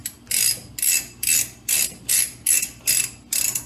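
Ratchet wrench clicking in short runs, about two or three a second, as it is swung back and forth to turn the axle lock nut through an eight-sided 2 9/16-inch axle nut socket.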